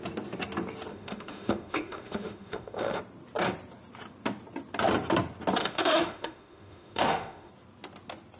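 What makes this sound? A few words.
toner container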